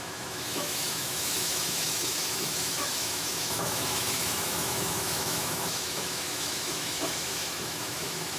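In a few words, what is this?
frying food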